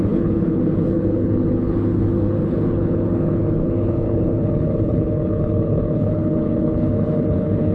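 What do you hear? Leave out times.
Motorcycle engine running at a steady cruise, its pitch drifting gently up and down.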